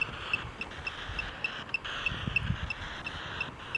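A high-pitched pip repeating evenly about three times a second over a steady hiss, with a few low bumps in the middle.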